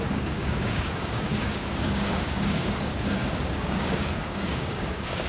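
Freight train of boxcars and covered hoppers rolling past: a steady rumble of steel wheels on the rails, with faint, irregular clacks.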